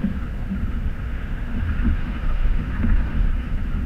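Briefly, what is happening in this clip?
Water rushing and splashing steadily along the hull of a Hanse 355 sailing yacht under sail.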